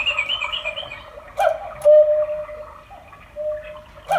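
Weight-driven Black Forest cuckoo clock striking: the bellows pipes sound the two-note "cuck-oo", a higher note then a lower held one, twice, about two and a half seconds apart, each starting with a click from the mechanism. The clock ticks in between.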